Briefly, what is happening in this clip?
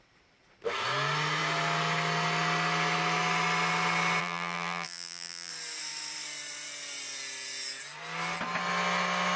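Proxxon KG50 mini cutoff saw switched on and running up to a steady motor hum.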